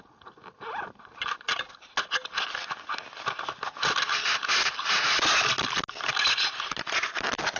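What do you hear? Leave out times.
Handling noise on a phone's microphone: scraping and rustling as the phone rubs against skin and clothing.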